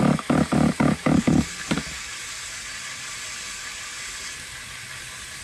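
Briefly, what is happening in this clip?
LEGO Power Functions small motor driving the LEGO 10244 Fairground Mixer ride: a steady faint whirring hiss.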